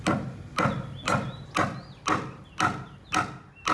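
Steady hammering, eight sharp blows about two a second, a hammer driving nails into timber.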